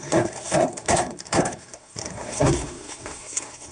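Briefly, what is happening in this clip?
A ruler repeatedly smacking inflated latex balloons.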